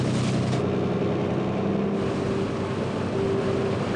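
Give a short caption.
A small motorboat's engine running steadily under way, with the rush of water along the hull.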